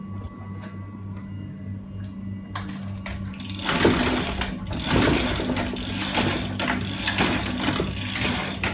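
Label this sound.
bicycle drive mechanism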